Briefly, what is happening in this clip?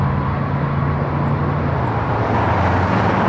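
Emergency siren on a fire battalion chief's response vehicle moving through traffic, over the sound of passing cars.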